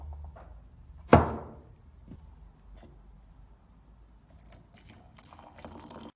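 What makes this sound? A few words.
tea things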